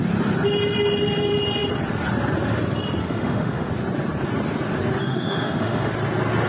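Steady street and traffic noise heard from a moving cycle rickshaw. A vehicle horn sounds for about a second, starting about half a second in, and a short high-pitched ring comes about five and a half seconds in.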